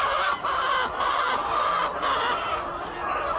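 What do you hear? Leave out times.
A flock of white laying hens clucking and calling continuously, many birds overlapping.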